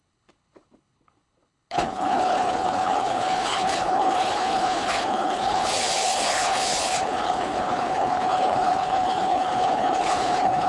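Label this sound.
belt sander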